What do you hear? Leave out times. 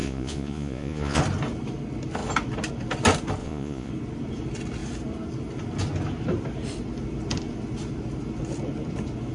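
Checkout counter handling: scattered clicks, rustles and knocks of goods being picked up and bagged.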